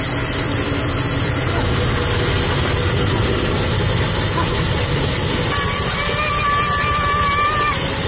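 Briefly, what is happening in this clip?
Large belt-driven vertical band saw ripping a koroi (siris) log: a steady, loud hiss of the blade cutting through the wood over the running saw.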